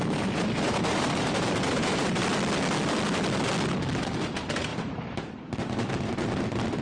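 A ground firecracker chain (batteria) on stakes is going off at close range: a dense, unbroken crackle of rapid bangs. It thins briefly about five and a half seconds in, then goes dense again.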